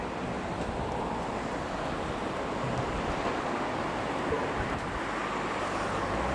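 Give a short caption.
Steady rumble of passing traffic.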